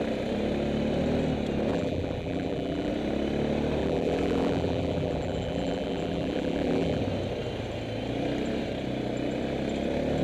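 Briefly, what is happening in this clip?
Kymco MXU 500 quad's single-cylinder four-stroke engine running under way over a rough dirt track, its pitch rising and falling again and again as the throttle is worked.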